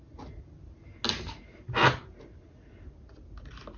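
Handling knocks and clicks while crickets are being fished out of their container with a stick: two sharp knocks a little under a second apart, then faint light clicks near the end.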